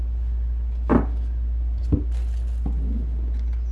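Round cardboard oracle cards being handled and laid down on a table, giving three light taps about a second apart over a steady low hum.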